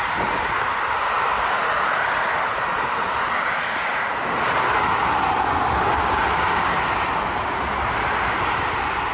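A steady distant engine roar that swells about halfway through, with wind buffeting the microphone.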